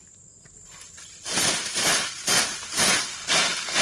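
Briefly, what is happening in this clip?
A bundled dry-grass broom sweeping dry leaves over bare earth.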